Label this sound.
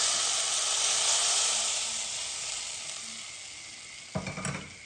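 sizzling oil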